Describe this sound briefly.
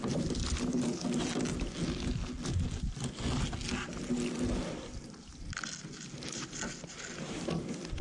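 Nylon gill net being hauled and picked over a riveted metal boat hull: rustling mesh with scattered knocks and taps on the hull as a fish is worked out of the net. A faint steady hum runs underneath.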